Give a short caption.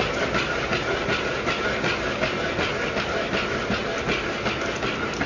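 Boston Dynamics Spot quadruped robot walking.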